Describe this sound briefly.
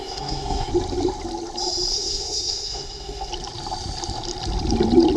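Underwater sound of scuba divers breathing through their regulators.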